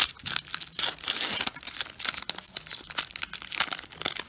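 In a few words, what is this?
card pack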